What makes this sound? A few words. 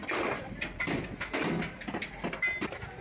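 metal clanking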